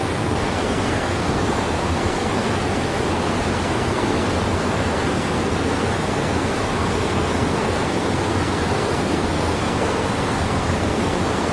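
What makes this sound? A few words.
ferry wake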